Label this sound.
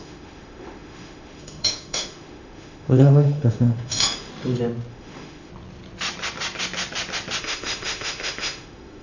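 spray bottle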